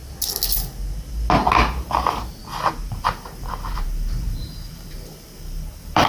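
Small metal coins being handled: light clinks from a handful of coins and taps as single coins are set down and nudged into place on a hardcover notebook cover. The clinks and taps come irregularly, with the sharpest about one and a half seconds in and another near the end.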